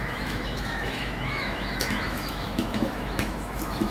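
Chewing of a mouthful of fried luchi bread, with a few sharp clicks. A small bird chirps in the background in a quick series of short, rising notes, about three a second, which fades out about halfway through.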